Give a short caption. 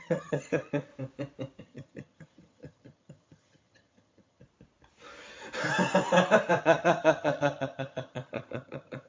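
A young man laughing in bursts of quick chuckles.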